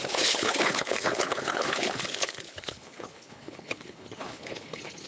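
Dry firewood sticks and coconut husks and shells being handled on a pile: a rustling clatter of many small knocks, busiest in the first half.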